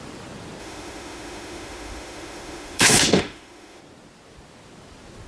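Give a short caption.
Suppressed FN15 rifle in .300 Blackout, fitted with a Gemtech ONE suppressor, firing 220-grain subsonic rounds.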